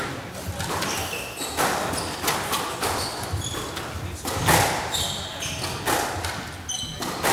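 Squash rally: the ball struck by rackets and smacking off the court walls about every second, with short high squeaks of sneakers on the wooden court floor between the hits.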